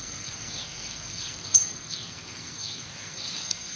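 A small bird chirping over and over in short falling chirps, about two a second, with one brief, sharper high note a little under two seconds in.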